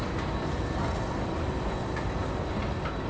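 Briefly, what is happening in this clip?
Steady low rumble of metro station noise while riding the escalator.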